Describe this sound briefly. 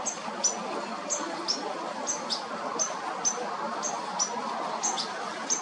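Juvenile European goldfinch calling to its parents.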